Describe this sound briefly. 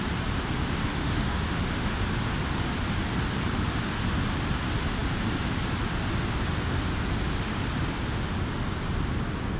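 River water pouring over a run-of-river dam's concrete weir and churning below: a steady rush of white water with a deep rumble underneath.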